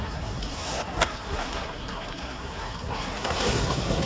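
Surf and churning sea water with a few sharp cracks of gunfire, the sharpest about a second in, then a louder rush of water as a burst of spray goes up near the end.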